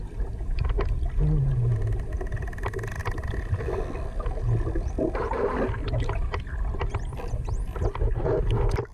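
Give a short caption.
Underwater sound picked up on a diver's camera.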